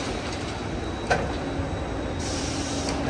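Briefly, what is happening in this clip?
Semi truck's diesel engine running steadily.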